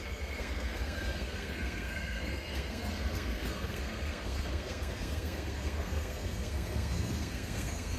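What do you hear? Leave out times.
Empty covered grain hopper cars of a freight train rolling past: a loud, steady rumble of steel wheels on rail.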